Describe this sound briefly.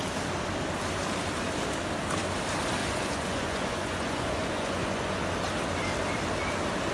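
Steady rush of a fast-flowing, muddy river running over rocks and shallows.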